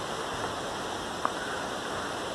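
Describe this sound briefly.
Steady faint hiss of background noise.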